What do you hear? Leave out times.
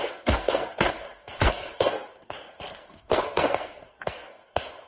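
CZ Shadow 2 9mm pistol fired rapidly at targets, with sharp shots mostly in quick pairs and short pauses between strings of fire.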